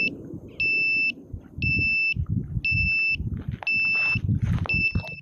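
Lost-model buzzer on an Alien RR5 FPV quadcopter beeping about once a second, each beep about half a second long, marking where the downed quad lies. Footsteps approach from about one and a half seconds in, with handling noise near the end as the quad is picked up.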